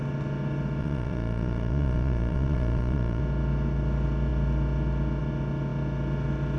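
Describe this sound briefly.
Steady background hum with many pitched overtones, with a few light clicks and taps scattered through it as plastic-and-metal Clubmaster sunglasses frames are handled.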